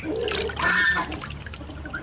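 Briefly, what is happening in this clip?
Water splashing and sloshing in a steel bowl as lettuce leaves, green peppercorn clusters and tomatoes are poured in and rinsed by hand, with a few short calls in the background.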